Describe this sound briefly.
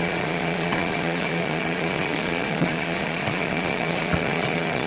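Steady electric motor hum from a fan or running kitchen appliance, with a few light knocks and clicks from hands working dough in a plastic bowl.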